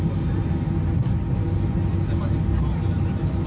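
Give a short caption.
Airliner cabin noise while taxiing after landing: a steady low rumble from the idling engines, with a few constant hums running through it. Faint, indistinct passenger voices are heard now and then.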